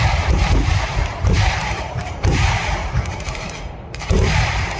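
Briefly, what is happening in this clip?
Kerala temple-festival fireworks (vedikettu) going off.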